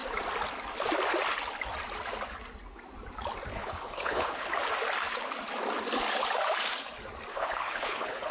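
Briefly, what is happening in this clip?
A calm sea lapping at a pebble shore.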